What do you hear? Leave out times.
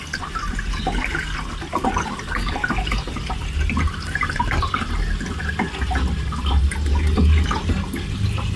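Water in a fish tub dripping and bubbling: a constant irregular patter of small drops or bubbles over a low rumble.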